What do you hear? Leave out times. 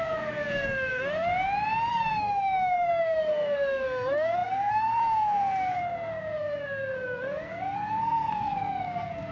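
Fire engine siren on a wail cycle.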